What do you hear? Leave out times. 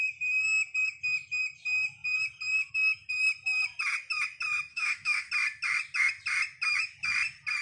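A young chicken calling with high, clear, whistle-like notes.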